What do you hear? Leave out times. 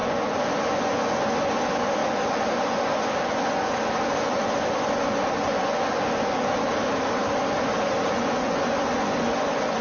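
Loud, steady engine drone with a constant hum and no change in pitch or level.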